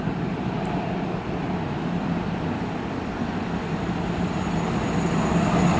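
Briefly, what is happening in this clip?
Electric trains passing at speed. First an Avanti West Coast Class 390 Pendolino, its wheels rumbling and clattering on the rails.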